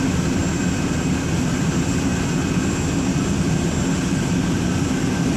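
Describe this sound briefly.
Steady, loud jet-turbine noise from aircraft on the ramp: a continuous rumble with thin, steady high whines over it.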